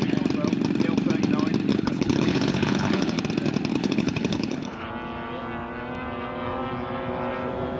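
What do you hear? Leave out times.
Engines of large-scale radio-controlled model warplanes.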